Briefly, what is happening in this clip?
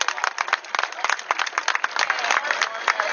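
Audience in the stands clapping and cheering.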